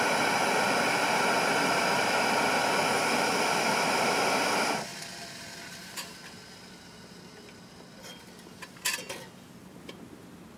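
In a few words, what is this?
cookware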